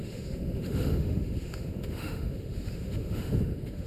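Wind rumbling on the microphone over the hiss of skate skis gliding on snow, with a short scrape roughly once a second from the skating strides.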